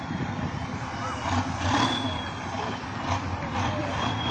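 Six-wheeled off-road trial truck's diesel engine running steadily as the truck crawls over a dirt mound.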